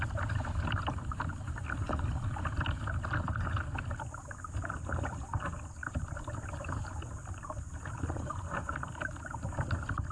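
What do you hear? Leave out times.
Water splashing and rushing around a kayak on a river, a dense crackling wash with a steady low rumble underneath.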